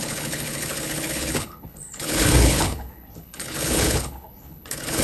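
Sewing machine stitching a curved neckline seam in stops and starts: one run of nearly two seconds, then three shorter runs with brief pauses between them.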